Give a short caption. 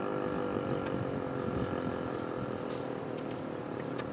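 ASC T-121 electromechanical tornado siren winding down after its alert tone, its pitch slowly falling as the sound fades. A few faint high chirps.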